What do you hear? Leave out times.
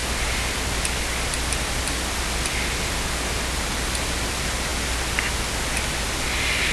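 Steady microphone hiss and low hum, with a few faint, scattered clicks of a computer mouse.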